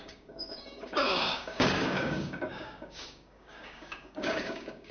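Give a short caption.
Forceful breaths and grunts from a lifter straining through repetitions of a 270 kg barbell deadlift, with sharp knocks as the loaded iron plates touch down between reps.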